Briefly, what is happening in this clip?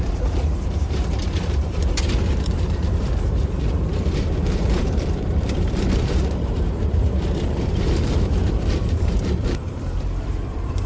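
Steady low rumble of a vehicle driving over a sandy track, heard from inside the cabin: engine and tyre noise with no speech.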